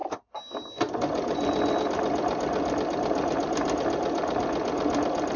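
Singer electric sewing machine stitching a seam through pinned cotton quilting fabric. It starts about a second in, after a little handling noise, and then runs steadily at speed.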